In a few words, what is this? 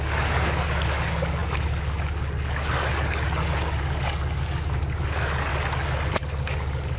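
ship engine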